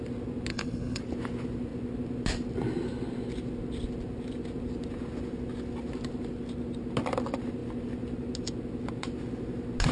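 A few sharp metal clicks and clinks of a screwdriver and small parts being handled while the screws are taken out of a Tomos moped clutch. The loudest click comes about two and a half seconds in, and two more come near the end.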